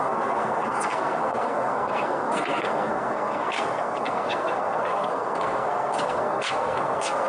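Footsteps and a few scattered light clicks and knocks from a car door being handled, over a steady background hiss.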